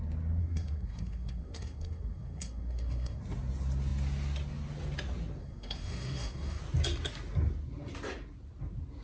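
Caulking gun being squeezed and handled while sealant is run into a foam pipe-insulation joint: scattered small clicks and handling rustle, with two louder knocks a little after six and a half seconds in, over a steady low hum.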